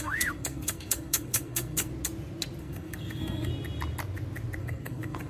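A steady run of sharp clicks, about four a second, with two short whistled chirps right at the start, one rising and one rising then falling.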